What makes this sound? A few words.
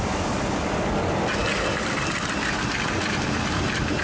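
traffic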